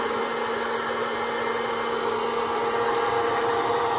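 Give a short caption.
Hot-air popcorn popper switched on.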